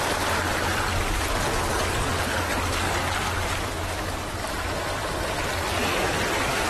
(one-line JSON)
{"title": "Nangan Township, Taiwan - Sound of the waves", "date": "2014-10-14 10:48:00", "description": "At the beach, Sound of the waves, A boat on the sea afar\nZoom H6+ Rode NT4", "latitude": "26.17", "longitude": "119.93", "altitude": "16", "timezone": "Asia/Taipei"}